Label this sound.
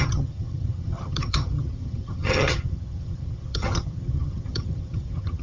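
pen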